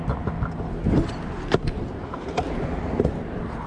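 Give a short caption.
Pro scooter wheels rolling over asphalt and concrete, a continuous rumble broken by frequent sharp clicks and knocks.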